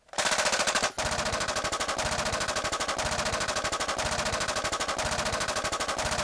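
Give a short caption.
Sustained rapid automatic machine-gun fire in long unbroken bursts.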